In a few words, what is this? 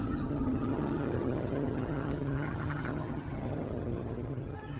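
roller coaster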